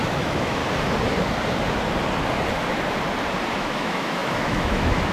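Sea surf washing on a beach: a steady wash of noise that swells slightly near the end.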